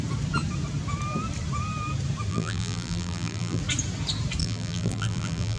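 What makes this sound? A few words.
monkey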